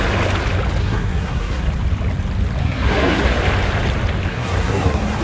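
Wind buffeting the microphone over small waves washing against breakwater rocks, with a louder wash of water about two and a half seconds in.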